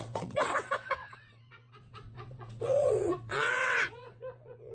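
A person's voice: two loud, high-pitched cries about three and four seconds in, after a run of sharp clicks and knocks.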